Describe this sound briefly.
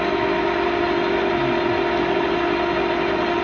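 LeBlond engine lathe running with its chuck spinning: a steady machine hum with a constant whine over it.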